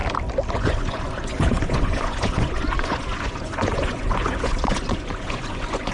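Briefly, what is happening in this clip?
Paddling on a lake: irregular splashes and drips of water from the strokes, over a steady low rumble.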